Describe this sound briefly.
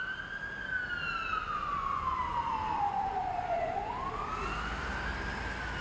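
Fire service vehicle sirens.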